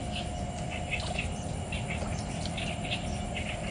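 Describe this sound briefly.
Duckling tethered to a fishing line as a lure, paddling and splashing on the water with faint short high chirps, over a low steady rumble.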